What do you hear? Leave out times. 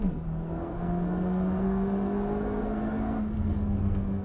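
Honda Civic Type R FK8's turbocharged 2.0-litre four-cylinder under hard acceleration on track, heard from inside the cabin with tyre and wind noise.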